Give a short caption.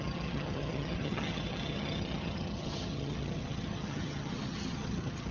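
Farmall tractor engine idling steadily, an even low engine note that does not change.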